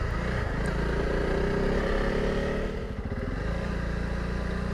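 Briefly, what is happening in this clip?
Honda CRF300 Rally's single-cylinder engine running as the motorcycle is ridden, its pitch rising and falling with speed, over wind and road noise.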